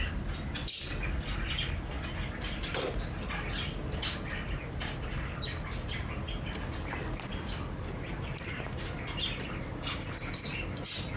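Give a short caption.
A kitten playing with a string wand toy on a rug: a scatter of short scuffs and swishes from paws and toy, with brief high chirping notes among them.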